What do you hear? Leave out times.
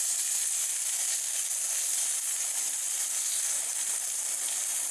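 A whole rainbow trout frying in a small non-stick pan on a Jetboil gas stove, sizzling steadily as its skin crisps, with a few light scrapes of a spatula in the pan.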